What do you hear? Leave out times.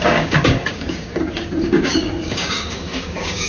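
Cirneco dell'Etna puppies moving about on a tile floor.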